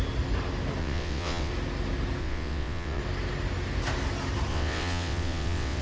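Steady low rumble of heavy engines, with a few faint knocks.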